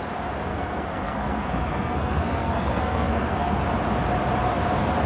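Siemens EU44 Husarz electric locomotive approaching with a passenger train: a steady low rumble growing gradually louder, with a steady humming tone over it. A bird chirps a string of short high notes through most of it.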